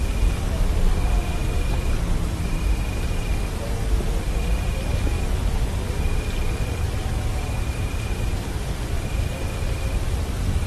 Sound effects > Animals
250910 22h42 Gergueil D104 - Brame
Subject : Stag bellowing in Gergueil. Sennheiser MKE600 with stock windcover. P48, no filter. A manfroto monopod was used. Weather : Processing : Trimmed and normalised in Audacity. Notes : Electric poles were close. So there's a slight buzz :/ Other spots we tried didn't have much activity or too much wind.
Bourgogne-Franche-Comte, Hypercardioid, Tascam, countryside, bellow, Sennheiser, Single-mic-mono, France, FR-AV2, 21410, brame, stag, deer, Gergueil, Shotgun-microphone, Shotgun-mic, Cote-dOr, rural, Bourgogne, MKE-600, roar, country-side, bellowing, MKE600